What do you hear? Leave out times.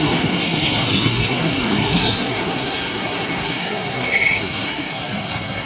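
Vintage passenger carriages rolling past at close range, the wheels rumbling and clattering on the rails, with brief high-pitched wheel squeals.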